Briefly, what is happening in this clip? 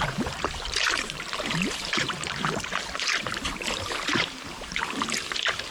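Kayak paddle strokes.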